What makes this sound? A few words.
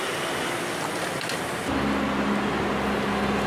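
truck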